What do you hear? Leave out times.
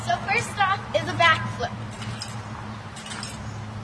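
Backyard trampoline being bounced on, with faint knocks from the mat and springs, over a steady low hum.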